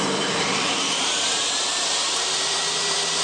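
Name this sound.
table saw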